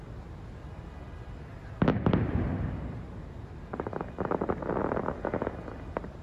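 Aerial fireworks: two loud shell bursts a fraction of a second apart about one and a half seconds in, with a rolling tail, then a rapid crackle of many small pops for about two seconds from a crackling star shell, and one last pop near the end.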